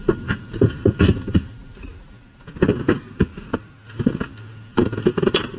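Paintbrush dabbing and stroking on an acrylic painting panel, giving irregular light taps and clicks in short clusters.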